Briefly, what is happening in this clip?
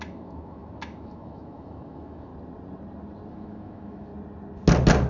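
Cleaver chopping raw pork on a wooden cutting board.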